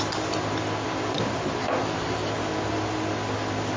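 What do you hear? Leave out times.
Wooden handscrew clamp being fitted onto a plywood jig block.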